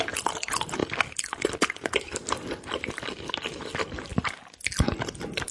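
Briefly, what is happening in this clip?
Close-miked chewing and biting as spicy pig's trotters are eaten, with a dense run of small crunches and wet clicks throughout and a few brief pauses.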